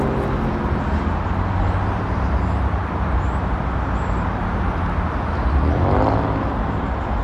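Steady traffic rumble with a low engine hum. About five and a half seconds in, a vehicle passes close by, its sound swelling and fading.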